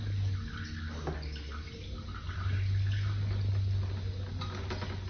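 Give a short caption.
Acid running from a drum pump through a hose into a plastic measuring cup, a steady liquid trickle, with a low hum underneath that fades out and comes back.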